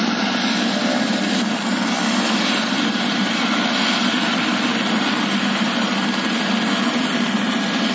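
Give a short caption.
Helicopter running steadily at a constant pitch: turbine whine over dense rotor and engine noise.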